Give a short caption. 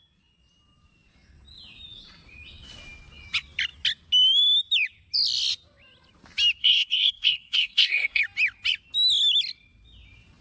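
Oriental magpie-robin singing loudly in three long bursts of rapid, varied whistles and sweeping notes.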